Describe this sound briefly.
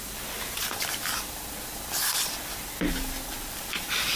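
Hands handling and opening a plastic multi-disc CD case: scattered light clicks and rustles.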